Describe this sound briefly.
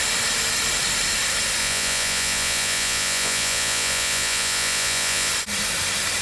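Aerosol chain lube hissing out steadily through a straw nozzle onto a motorcycle drive chain.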